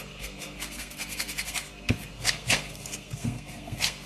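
Fingernails scratching and tapping on a crust of super glue and sprinkled powder that has set hard: a quick run of small dry clicks, then a few louder separate taps. The crisp clicking is the sign that the glue joint has cured hard.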